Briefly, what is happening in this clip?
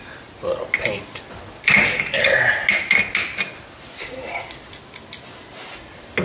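Irregular metallic clinks and taps as a Brembo brake caliper and its mounting bolts are handled and fitted against a steel spindle.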